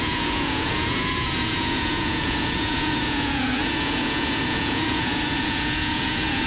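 FPV racing drone's brushless motors and propellers whining, picked up by the GoPro mounted on the drone, the pitch wavering with throttle and dipping briefly about three and a half seconds in.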